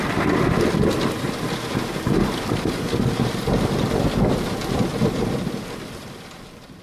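Thunder rumbling over steady rain, loudest at the start and fading out to silence near the end.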